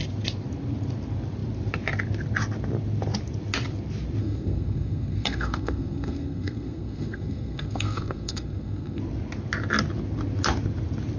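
Plastic stick caps being pressed onto a plastic ice-lolly mould: a scattered series of short, sharp plastic clicks and light handling rubs, with a louder rustling burst near the end.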